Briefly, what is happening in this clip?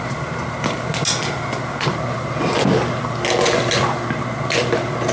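Scattered light clicks and taps of small plastic items being handled and set down.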